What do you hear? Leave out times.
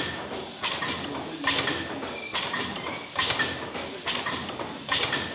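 Stationary compound mill steam engine running slowly and steadily.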